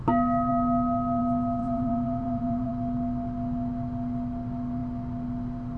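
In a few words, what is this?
meditation bell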